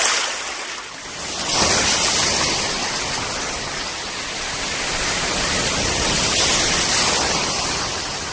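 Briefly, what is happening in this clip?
Sea waves breaking and washing in the surf.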